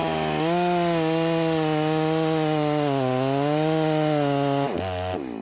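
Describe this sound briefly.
Two-stroke chainsaw with a long 36-inch bar cutting through a large log at full throttle, its engine pitch sagging and recovering as the chain loads up in the wood.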